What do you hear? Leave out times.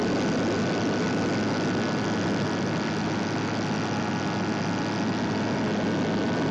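HeadsUpRC 480 Plus brushless electric motor and propeller running at steady cruise power, heard from a camera carried on the RC plane: a loud, even rushing drone with a steady high whine, mixed with wind over the microphone.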